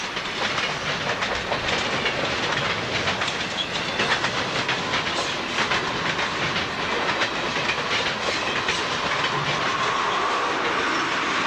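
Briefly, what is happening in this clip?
Freight cars of a long train rolling past at close range: a steady, loud rumble with the clatter of steel wheels over rail joints.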